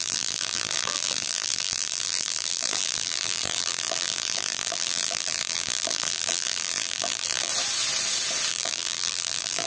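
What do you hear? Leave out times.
Chopped onions sizzling in hot oil in a nonstick pan, a steady frying hiss, with scattered light taps and scrapes as a wooden spatula stirs them.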